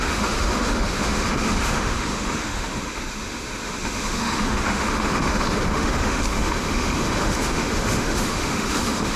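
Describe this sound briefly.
Mountain bike riding a dirt trail: tyres rolling over dirt and rock, with frequent knocks and rattles from the bike over bumps and wind rushing on the chest-mounted action camera's microphone.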